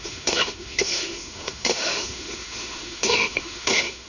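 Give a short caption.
Metal spatula scraping and clinking against a metal wok, with irregular strokes, while stirring grated coconut and jaggery together.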